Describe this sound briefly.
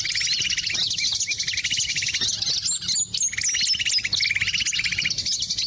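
Bird-lure recording of a noisy flock of small songbirds: dense, continuous high-pitched chirping and twittering.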